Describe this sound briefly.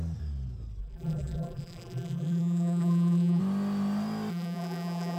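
Engines of small open trials cars climbing a muddy hill at high revs. The first holds hard, high revs with some rise and fall.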